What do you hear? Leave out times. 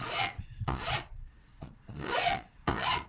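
Metal hand file stroked across the top edge of a plywood panel, rounding it over.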